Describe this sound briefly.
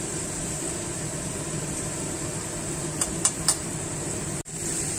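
Cassava slices frying in hot oil in a pan: a steady sizzle.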